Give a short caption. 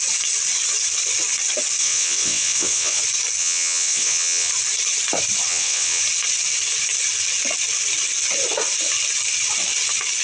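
Chopped meat frying in oil in a pot: a steady high sizzle with scattered small pops and crackles.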